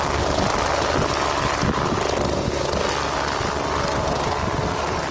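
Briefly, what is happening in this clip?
Helicopter's rotor and turbine engine running, a steady low drone that grows gradually fainter.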